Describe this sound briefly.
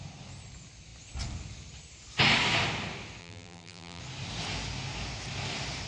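Low, steady engine rumble of heavy construction machinery.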